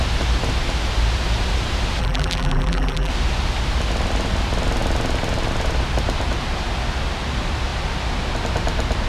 poplar woods, Drava river, Slovenia - creaks, winds, distant traffic hum
tiny area between old river bed and the canal, with still water in the middle, encased with old poplar trees